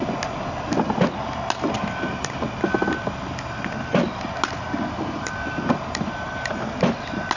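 Pickleball paddles hitting a plastic ball in a quick exchange of drives and blocks: sharp pops at uneven intervals, several close together. A short high beep repeats about every two-thirds of a second behind them.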